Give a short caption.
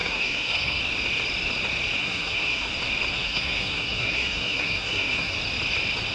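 Steady, faint night chorus of crickets and other insects, a continuous high-pitched trilling.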